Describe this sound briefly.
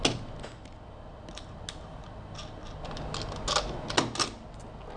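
Irregular clicks and taps of a hard plastic 3D-printed frame and small screws being handled and fitted onto an aluminium CNC bed, over a faint steady hum.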